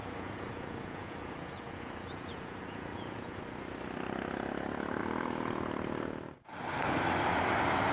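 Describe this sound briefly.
Steady distant airport apron noise.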